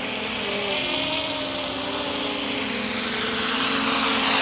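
Electric quadcopter's motors and propellers whining in flight, several steady tones that drift slightly in pitch, growing louder near the end as it comes closer.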